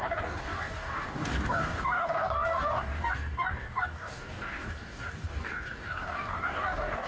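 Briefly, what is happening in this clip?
Wild turkey toms gobbling again and again, several rapid rattling gobbles coming in clusters, some overlapping.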